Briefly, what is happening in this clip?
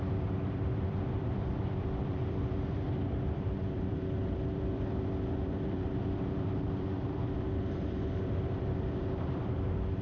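Honda 100 dirt bike's single-cylinder engine running at a steady pitch while cruising, over a constant rushing hiss of wind and road.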